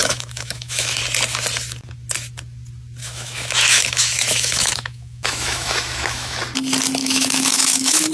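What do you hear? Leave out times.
Enamel pins on paper backing cards being handled.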